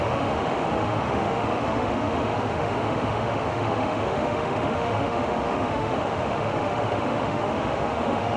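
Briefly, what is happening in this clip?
Steady road, wind and engine noise of a 1985 Hobby 600 motorhome on a Fiat Ducato chassis cruising at about 100 km/h, with a steady low engine drone underneath.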